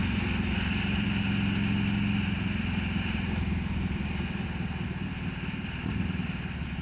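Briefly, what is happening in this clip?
Buell XB12S's air-cooled V-twin engine running steadily at cruising speed, with wind rush over the microphone.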